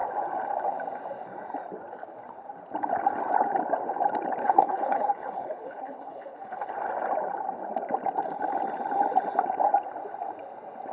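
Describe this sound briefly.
Scuba diver breathing through a regulator underwater.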